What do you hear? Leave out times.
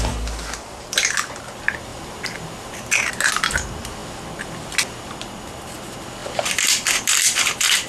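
Kitchen prep sounds.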